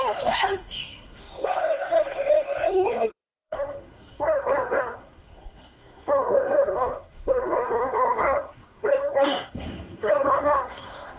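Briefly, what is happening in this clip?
Recorded dog sounds played back from a tablet.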